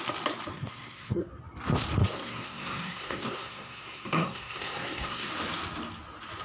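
Lentil fritters (garelu) deep-frying in hot oil in an iron kadai: a steady sizzle that fades near the end. A few sharp knocks of utensils on the pan and counter are heard over it.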